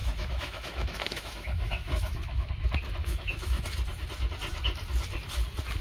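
A dog panting close up, a steady run of quick breaths.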